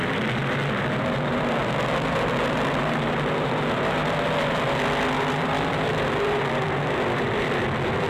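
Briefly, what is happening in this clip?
Pro Stock race cars running laps on an oval track. The loud engine noise rises and falls in pitch as the cars go round.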